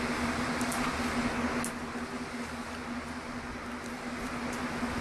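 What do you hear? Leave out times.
Bedsheet fabric rustling as a cat teaser wand's string is dragged across it and a cat pounces and treads on it, with a few sharp clicks, over a steady low hum.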